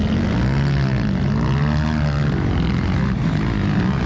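Dirt bike engines running loudly, their revs rising and falling over and over.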